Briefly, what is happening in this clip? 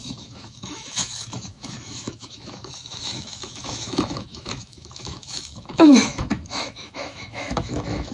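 Light rustling and small clicks of a cardboard-and-plastic collection box being handled and pried at.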